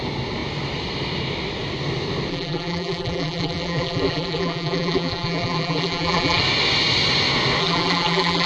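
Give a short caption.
Boeing 787 Dreamliner's twin turbofan engines running at taxi power as the jet rolls by close up.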